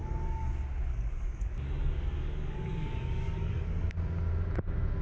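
Car cabin noise while driving: a steady low engine and road rumble, with a sharp click about three and a half seconds in.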